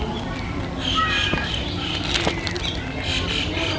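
Outdoor ambience of scattered short, high animal calls and chirps over a steady background hum.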